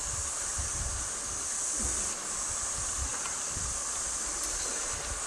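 Steady, high-pitched chorus of insects chirring, with gusts of wind rumbling on the microphone.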